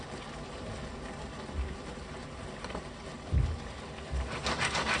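Clams cooking in tomato sauce in a frying pan: a soft steady sizzle and simmer, with a low knock about three and a half seconds in and a spell of louder crackling sizzle near the end.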